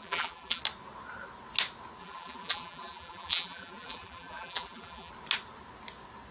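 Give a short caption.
Spyderco Manix 2 folding knife with a titanium ball-bearing-lock cage being flicked open and shut again and again.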